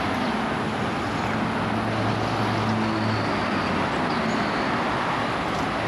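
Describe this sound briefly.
Outdoor ambience.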